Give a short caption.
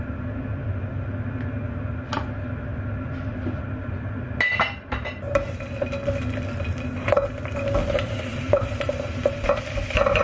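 Chopped vegetables sizzling in a stainless steel saucepan and being stirred with a wooden spatula, with scrapes and knocks against the pan.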